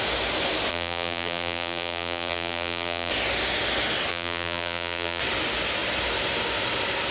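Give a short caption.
Waterfall pouring into a rock pool: a steady, even rush of falling water.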